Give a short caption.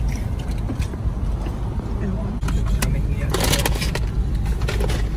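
Steady low rumble of a car with scattered clicks and rattles.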